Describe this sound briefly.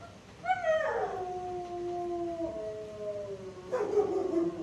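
Shelter dogs howling: long calls that slide down in pitch, overlapping at times.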